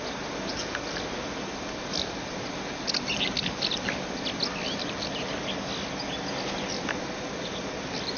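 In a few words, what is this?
bird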